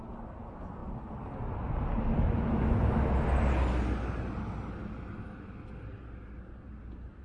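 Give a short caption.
A motor vehicle passing close by on the road.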